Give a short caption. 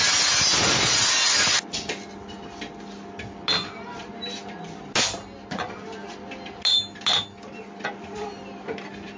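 Angle grinder with an abrasive disc grinding the edge of a forged iron plate, a steady loud grinding that dips now and then as the pressure changes.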